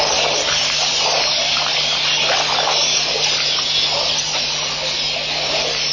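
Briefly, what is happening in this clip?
African elephants wading and bathing in a waterhole: irregular splashes and sloshing of water, over a steady high hiss and a faint low hum.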